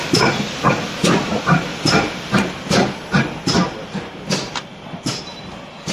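GWR Modified Hall class 4-6-0 steam locomotive 6990 Witherslack Hall working in reverse: steady exhaust beats from its two cylinders, a little over two a second, over a hiss of steam. The beats fade as it draws away.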